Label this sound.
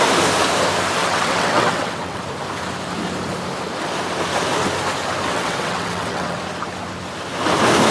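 ocean waves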